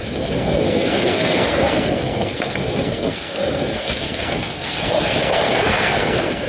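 Mountain bike tyres rolling and splashing through standing water and mud on a flooded track, a steady wet rushing noise.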